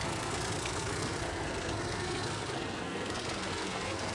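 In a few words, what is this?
diesel locomotive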